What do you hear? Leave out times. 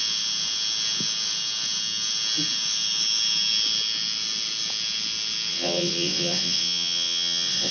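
Electric tattoo machine buzzing in a steady, high-pitched drone as the needle inks a forearm tattoo.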